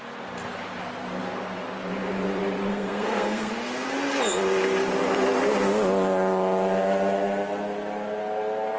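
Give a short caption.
Car engine running at high revs on a race track.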